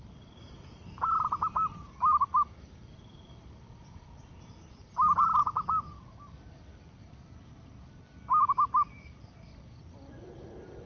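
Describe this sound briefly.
Zebra doves cooing.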